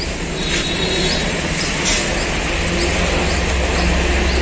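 Outdoor background: a steady low hum with faint, scattered short bird chirps and a few light clicks.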